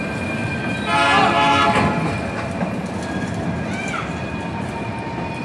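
Freight wagons rolling past close by, their wheels clattering on the rails, with a steady high-pitched squeal from the wheels. The sound swells briefly about a second in.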